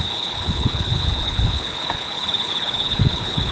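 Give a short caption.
Insects chirring in one steady, high, unbroken note that pulses in places. Underneath are irregular low thuds and rustling.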